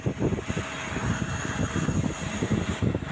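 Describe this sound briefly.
CNC lathe running a turning cut, the spindle and chuck spinning while flood coolant sprays and splashes over the tool and workpiece: a loud, continuous churning rattle with a faint steady whine underneath.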